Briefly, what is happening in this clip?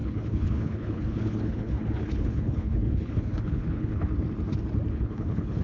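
A boat's engine running steadily, a constant low hum under the open-air noise of the water.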